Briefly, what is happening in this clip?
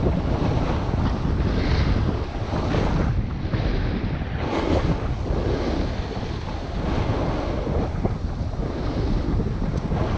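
Wind buffeting a body-worn camera's microphone during a fast descent of a groomed ski run, a steady low rumble, with the hiss and scrape of packed snow under the rider surging now and then.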